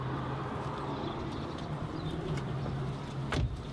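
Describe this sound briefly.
Car body handled at the open driver's door of a Mercedes A180.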